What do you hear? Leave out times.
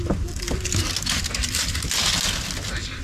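Irregular rustling and soft scuffs of blankets and rugs being spread and smoothed out by hand on a floor.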